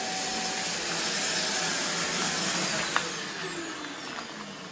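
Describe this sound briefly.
Robot vacuum cleaners running: a steady whir with a thin whine.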